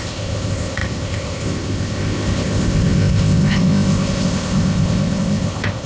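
Small clicks and taps of a plastic thermostat case being handled and opened, its circuit board worked out by hand, over a low background hum that swells in the middle.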